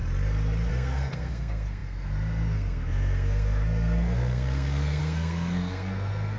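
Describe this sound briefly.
Four-cylinder pickup engine heard from inside the cab, accelerating hard through the gears of a manual gearbox: the engine note climbs, drops back at each of several upshifts and climbs again.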